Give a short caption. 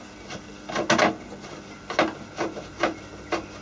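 Screwdriver working the screws of a Tektronix 2445A oscilloscope's rear panel.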